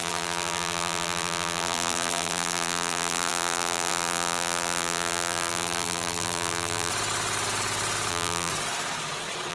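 Homemade three-cylinder eccentric-drive compressed-air motor starting suddenly and running fast, only two of its valves fitted. It gives a loud hiss over a steady mechanical drone. Near the end it drops in level and the individual strokes begin to be heard.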